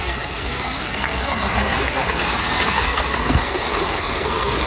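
Fountain jet splashing back into its pool: a steady rush of falling water.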